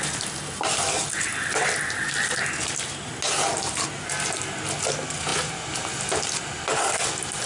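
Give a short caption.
Wooden spatula stirring sliced bitter gourd into frying masala paste in a nonstick pan.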